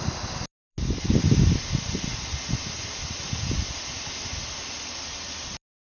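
Steam escaping from the steam-heating pipework under a steam-heated railway carriage at its coupling, hissing steadily with irregular low sputters as condensed water drips. The sound breaks off for a moment about half a second in and stops about five and a half seconds in.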